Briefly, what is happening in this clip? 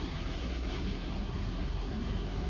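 Several heavy trucks' diesel engines running slowly through a steep mountain hairpin: a steady low drone of overlapping engine notes that drift up and down a little.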